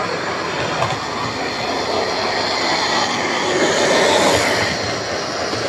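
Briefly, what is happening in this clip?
OO gauge model locomotives running on the layout track, a steady mechanical running noise from motors and wheels on rail.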